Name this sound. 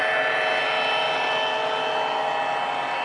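model train horn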